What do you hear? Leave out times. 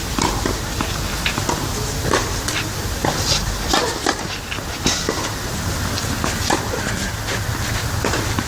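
Tennis rally: a ball struck back and forth by rackets.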